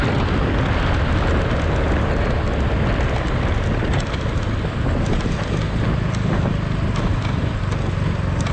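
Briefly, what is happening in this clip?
Motorcycle engine running steadily at low road speed, with tyre and wind noise and scattered light clicks and rattles over rough pavement.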